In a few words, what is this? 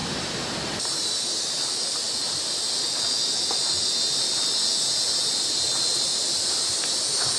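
insects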